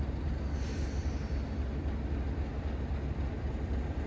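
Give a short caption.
Diesel locomotive running under power with a heavy, steady low rumble.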